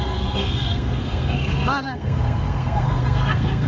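Busy street traffic: a continuous low rumble of vehicles, with a steady high-pitched horn-like tone for about the first second and a half and a brief shout about two seconds in.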